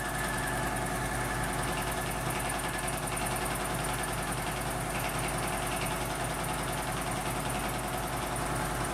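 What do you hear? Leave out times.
Vertical knee milling machine running, a large milling cutter taking a light cut of about ten thousandths off a bar of 3/4-inch key stock. It makes a steady mechanical hum.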